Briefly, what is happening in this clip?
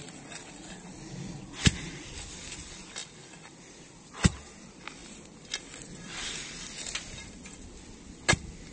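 Steel digging bar rammed down into hard ground to open a fence-post hole.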